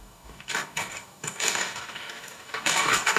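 Three short bursts of rattling clicks, as of small hard pieces clattering together, the last the loudest.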